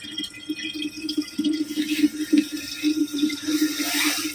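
Water running from a self-service drinking-water vending machine into a large plastic water bottle: a steady filling sound with a slightly pulsing low note, and a brief louder hiss near the end.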